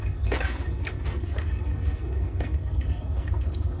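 A fork clinking and scraping on a plate of rice as someone eats, several light clicks spread through, over a steady low hum.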